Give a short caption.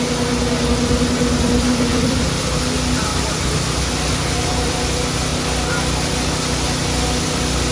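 Hydraulic excavator's diesel engine running as it tips a bucket of wet concrete.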